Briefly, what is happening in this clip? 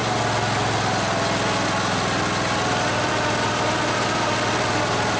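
Lawn tractor engine running steadily.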